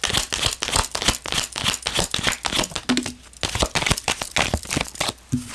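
A deck of tarot cards being shuffled overhand by hand: a rapid run of soft card flicks and slaps that slows and thins out around halfway and again near the end.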